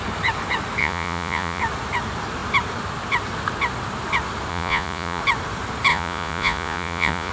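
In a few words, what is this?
bird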